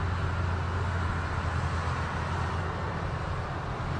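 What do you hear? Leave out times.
Large Fendt tractors' six-cylinder diesel engines running steadily under load while pulling scraper levellers through loose ploughed soil.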